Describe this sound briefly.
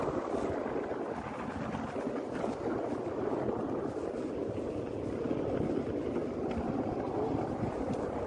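Wheels of a downhill luge rolling fast over asphalt, a continuous rough rolling noise, with wind buffeting the microphone.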